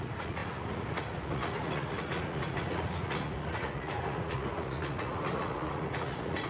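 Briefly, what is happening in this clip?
Loaded covered hopper freight cars rolling past at slow speed, their wheels clicking over rail joints with a steady rumble.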